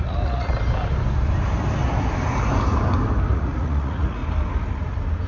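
Steady low rumble of a slowly moving car heard from inside the cabin, with a broader rushing swell around the middle.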